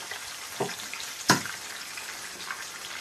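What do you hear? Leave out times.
Eggs and chapli kebabs frying in oil on a flat griddle: a steady crackling sizzle, with a few sharp clicks and pops.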